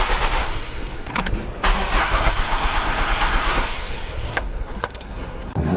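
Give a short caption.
Ford Focus engine turning over on the starter without catching, cranking in several runs with short breaks.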